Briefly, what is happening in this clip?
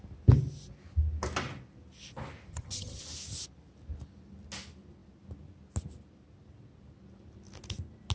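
Handling noise: irregular clicks and knocks.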